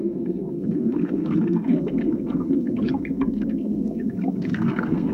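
Underwater ambience: a steady, muffled low rush of water with many small bubbling and trickling ticks over it.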